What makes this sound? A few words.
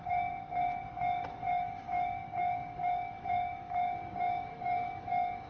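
crossing bell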